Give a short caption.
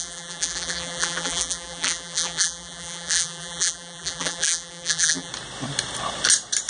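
Utility knife blade cutting through two taped-together layers of paper: a run of short, irregular ticks and scratches as the blade pierces and draws along the outlines.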